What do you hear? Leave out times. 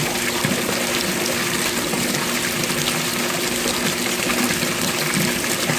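Swimming-pool water splashing and trickling steadily, with a faint steady hum underneath.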